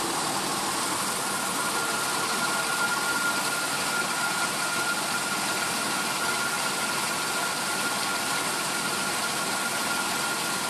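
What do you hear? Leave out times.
Vibrating screen of a sand washing plant running, its vibration motors making a steady mechanical rattle and hum over a dense hiss.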